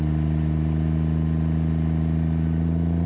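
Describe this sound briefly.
JCB Fastrac 3230 Xtra tractor's six-cylinder diesel engine running on the move.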